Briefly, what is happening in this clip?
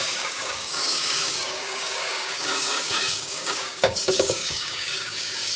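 Sink faucet running and water splashing around the basin as the sink is rinsed out after scrubbing.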